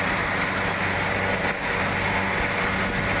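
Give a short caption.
Rice combine harvester's engine and machinery running steadily while it harvests, a constant low hum with no change in speed.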